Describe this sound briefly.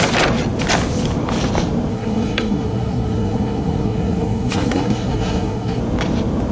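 A few soft clicks and taps over a low hiss.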